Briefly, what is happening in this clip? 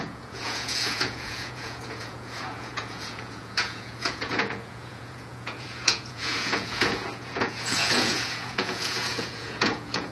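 Dark glass panel being worked into a metal balcony railing frame: irregular knocks, clicks and scraping of glass and metal against each other, over a steady low hum.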